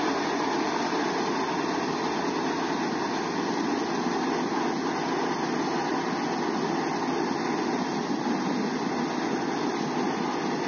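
Rice combine harvester running steadily as it drives through the paddy field: a loud, even machine noise from its engine and working parts.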